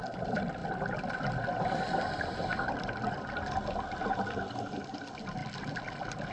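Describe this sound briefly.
Underwater sound of a scuba dive: the bubbles of a diver's breathing gurgling.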